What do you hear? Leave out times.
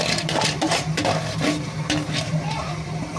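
Soaked long-grain rice tipped from a steel bowl into a pot of boiling water, with scattered clinks and scrapes of the bowl and hand against metal over a faint low hum.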